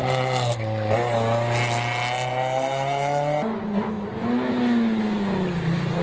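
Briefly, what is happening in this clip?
Race-prepared small hatchback rally cars' engines working hard through hairpin bends.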